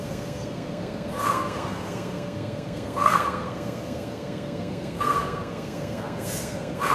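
A man breathing out sharply through each dumbbell triceps kickback rep, one forceful exhalation about every two seconds, five in all, over a steady background hum.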